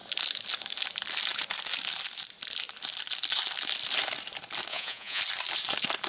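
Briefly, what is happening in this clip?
Foil wrapper of a Panini Adrenalyn XL trading-card packet being torn open and crinkled by hand: a dense, continuous crackling full of sharp crinkles.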